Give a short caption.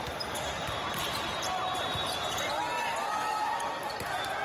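Indoor volleyball play: a few sharp hits of the ball and short squeaks of sneakers on the sport court, over the steady voice babble of a big hall full of courts.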